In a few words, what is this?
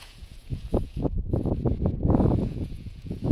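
dog sniffing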